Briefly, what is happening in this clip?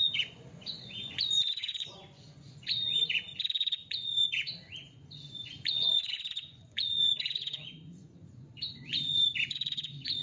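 Female prenjak calling.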